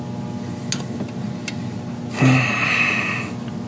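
A person's breath: one exhale lasting about a second, past the middle, after a faint click about a second in.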